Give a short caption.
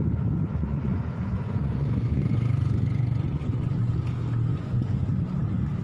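Wind rumbling on the microphone of a camera carried on a moving bicycle, with road noise, steady throughout.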